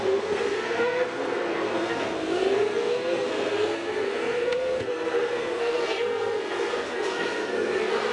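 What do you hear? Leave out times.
Several racing engines revving, their pitch rising and falling as they speed up, slow and pass.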